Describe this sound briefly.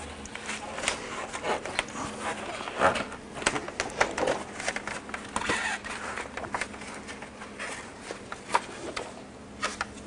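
Plastic and chrome grille trim being handled and pressed onto a plastic grille by gloved hands: scattered light clicks as tabs are pushed in.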